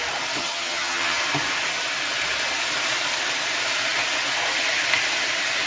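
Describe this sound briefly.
Raw chicken pieces sizzling as they fry in a nonstick pan with a sautéed spice paste, being stirred and turned with spatulas: a steady hiss.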